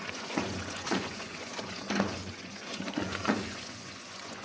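A spatula stirring and scraping thick chicken curry in a pot, with a stroke every half-second to second over a low sizzle.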